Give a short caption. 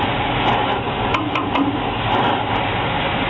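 Brazing torch flame hissing steadily on a copper refrigerant line joint, heating it until it glows red, over a steady low mechanical hum.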